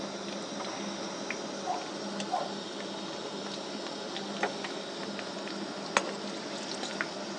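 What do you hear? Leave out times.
Whole spices frying in hot mustard oil in a metal kadhai: a steady sizzle with a few sharp clicks of a steel spoon stirring against the pan.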